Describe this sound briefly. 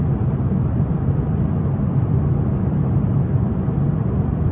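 Steady cabin noise of an Airbus A350-1000 in flight.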